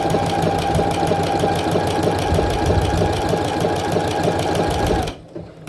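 Domestic electric sewing machine with a walking foot stitching a stretch (lightning bolt) stitch: a steady motor whine under an even, rapid clatter of needle strokes, which stops about five seconds in, followed by a few faint clicks.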